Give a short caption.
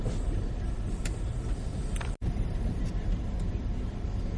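Steady low rumble of a moving Amtrak California Zephyr passenger car running along the track, heard from inside the car.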